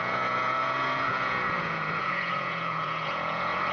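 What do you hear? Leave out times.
Sodi RX250 rental go-kart engine, 22 hp, running hard under race throttle, heard from a camera mounted on the kart. Its pitch rises and falls as the driver accelerates out of corners and lifts for them.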